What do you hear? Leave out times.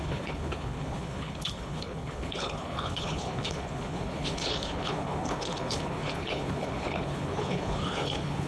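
A person chewing and biting mouthfuls of chicken-innard adobo (gizzards, livers and immature eggs) with rice: steady wet chewing broken by frequent sharp mouth clicks and smacks.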